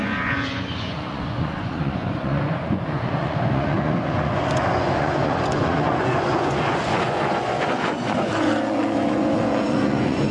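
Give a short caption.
Rally car engines working hard on a gravel special stage, revving up and dropping back as the cars change gear through the corners.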